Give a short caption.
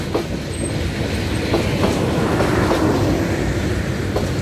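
Intercity passenger train of Bangladesh Railway passing close by at speed: a steady rumble with the wheels clacking over the rail joints as coach after coach goes by.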